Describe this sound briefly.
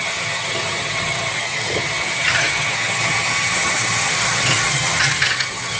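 Lego Great Ball Contraption machinery running: Power Functions motors driving conveyor belts and mechanisms with a steady whir and a thin whine.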